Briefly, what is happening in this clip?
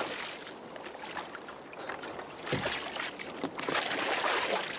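Sea water rushing and splashing against the hull of a sailing kayak under way.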